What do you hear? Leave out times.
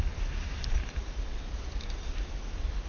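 Wind rumbling on a helmet camera's microphone, with scattered faint scuffs and clicks from a climber moving over limestone and handling quickdraws and rope.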